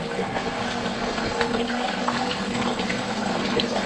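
Pellet stove's blower fans running during ignition: a steady rush of air with a faint low hum.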